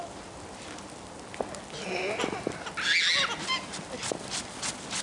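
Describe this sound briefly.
A young child's high-pitched squeal.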